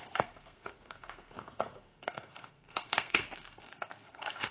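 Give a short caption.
Plastic wrapping and cardboard of a sealed trading-card box and its packs being torn open and handled: a run of irregular rips, crinkles and light taps.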